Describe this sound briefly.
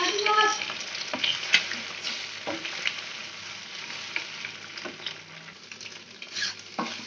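Egg frying and being stirred with a spatula in a nonstick kadai: a loud, steady sizzle with frequent scraping clicks.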